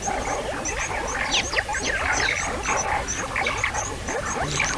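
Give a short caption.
A banded mongoose troop calling constantly, an overlapping chorus of short, high chirps and twitters.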